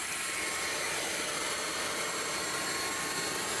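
Tefal Air Force 360 Light Aqua cordless stick vacuum with its wet-mop head running steadily over a floor, suction and mopping at once: an even whirr with a thin high whine.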